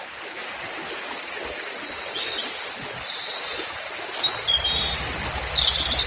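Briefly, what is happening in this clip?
Fast-flowing river rushing steadily, with short high bird chirps scattered through it.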